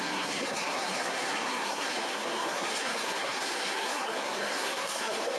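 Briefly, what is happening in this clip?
Bilevel commuter train passing on the rails: a steady, loud rush of wheel and rail noise with clickety-clack.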